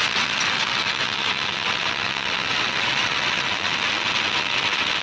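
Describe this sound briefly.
Parked fire truck's diesel engine running steadily, a loud even drone.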